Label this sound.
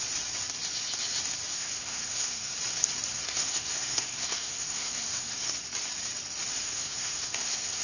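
sparkler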